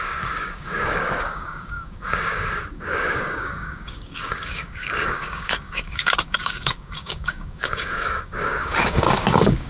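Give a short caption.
Cleaning a freshly caught catfish by hand.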